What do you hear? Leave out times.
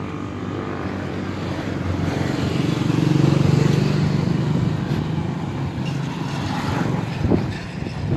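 Wind buffeting the microphone over steady road noise.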